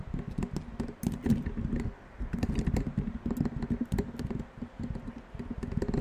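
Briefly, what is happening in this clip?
Fast, irregular tapping.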